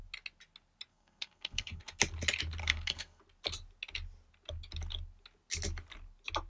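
Typing on a computer keyboard: fairly quiet runs of key clicks broken by short pauses.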